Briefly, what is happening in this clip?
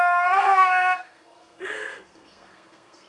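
Husky howling.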